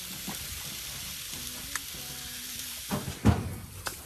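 Ribeye steaks sizzling on hot grill grates over charcoal, a steady hiss, with a couple of knocks near the end.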